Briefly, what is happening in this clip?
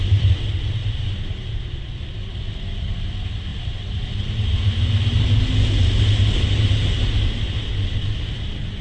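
Honda CBF600 motorcycle's inline-four engine running under way, with steady wind rush over the helmet-mounted camera.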